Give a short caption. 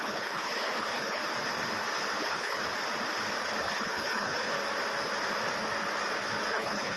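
Textile machinery in a powerloom shed running steadily, with a sectional warping drum turning.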